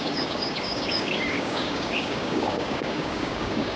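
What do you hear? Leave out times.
Several small birds singing and chirping.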